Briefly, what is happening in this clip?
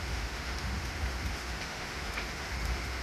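Light rain falling steadily.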